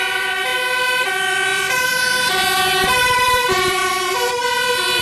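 Dutch fire engine's two-tone siren sounding on an emergency call, alternating steadily between a high and a low note.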